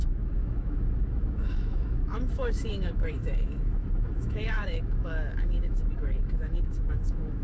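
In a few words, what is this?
car interior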